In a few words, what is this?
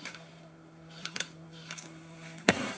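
bag drop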